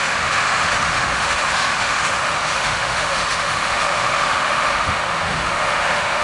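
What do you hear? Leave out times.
Ford 7840 tractor's diesel engine working steadily under load as it pulls a Vicon MP800 big square baler.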